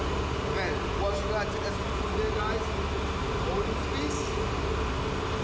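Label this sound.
machinery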